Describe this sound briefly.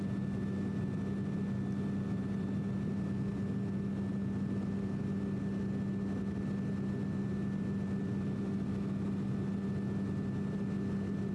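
Steady propeller drone of an ATR 42-600 turboprop in flight, heard inside the cabin: its Pratt & Whitney PW127 engines and propellers running at constant power, with a strong, even low hum.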